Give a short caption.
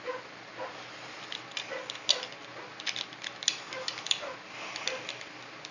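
Plastic Lego bricks clicking and tapping as they are handled and snapped together, in scattered irregular clicks.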